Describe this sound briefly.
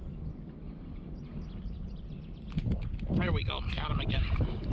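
Steady low rumble of wind and water around a small fishing boat.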